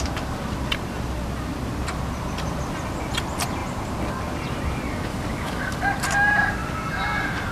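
A rooster crowing once, a pitched call of about two seconds starting about five and a half seconds in, over a steady background with scattered small clicks.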